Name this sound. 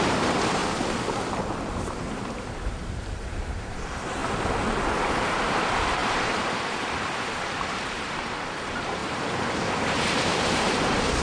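ocean waves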